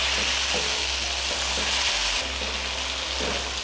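Chicken, tomatoes and green chillies sizzling in hot oil in a wok while being stirred with a wooden spatula. A steady sizzle, a little louder in the first half, with a low hum underneath.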